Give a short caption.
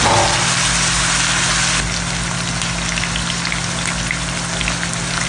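Minced meat (keema) frying with onions and spices in a non-stick pan, sizzling steadily, with scattered clicks and scrapes from the spatula stirring it.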